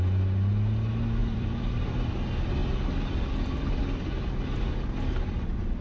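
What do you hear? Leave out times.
Nissan Patrol Y60 engine running steadily on an off-road trail.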